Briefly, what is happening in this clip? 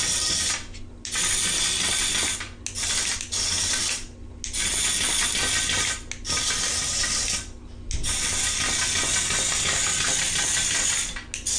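Remote-controlled toy larva's small gear motor running with a ratchety mechanical rattle as its segmented body wriggles along, stopping briefly several times as the control button is released.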